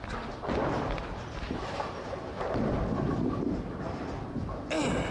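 Bowling alley din: a low, continuous rumble of balls rolling on wooden lanes, with heavier thuds about half a second in and again near the middle as a bowler hops along the wooden approach. A sharp, bright burst comes near the end.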